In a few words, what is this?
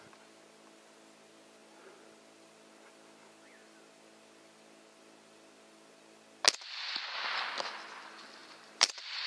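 rifle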